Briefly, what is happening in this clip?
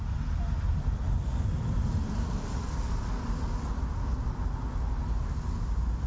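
City street ambience on wet roads: a steady low rumble of traffic.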